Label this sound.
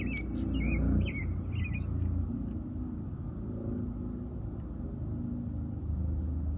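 bird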